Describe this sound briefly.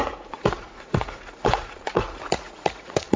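A machete blade hacking repeatedly into a wooden post.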